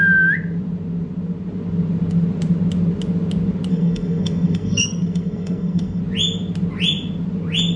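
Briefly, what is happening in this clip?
Indian ringneck parakeet calling.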